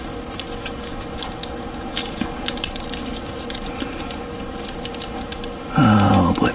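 Small plastic model-kit parts clicking and tapping against each other as they are handled and pressed into place on a Gunpla torso, in scattered light clicks with a cluster near the end.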